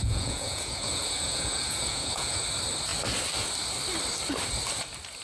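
A plastic sausage packet being pulled and twisted by hand as someone struggles to tear it open, with a thump near the start and a few short sharp crackles. Crickets chirp steadily underneath.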